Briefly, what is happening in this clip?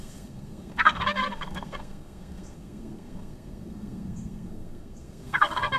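Wild turkey toms gobbling.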